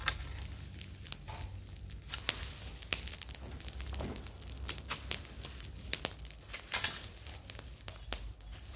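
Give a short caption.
Backyard ambience: scattered, irregular crackles and clicks over a steady low hum.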